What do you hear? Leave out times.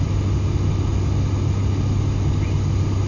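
Cabin drone of an ATR 72-600 turboprop in flight, heard from a window seat beside the propeller: a steady deep hum from the six-bladed propellers over the engine and airflow noise, unchanging in pitch and level.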